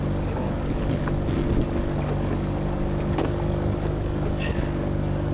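Boat's outboard motor running steadily at trolling speed, with a couple of light knocks in the boat about one and a half and three seconds in.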